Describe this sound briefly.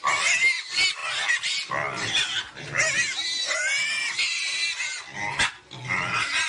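A group of young pigs in a pen squealing almost without a break, high-pitched calls that rise and fall.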